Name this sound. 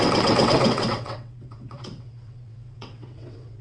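sewing machine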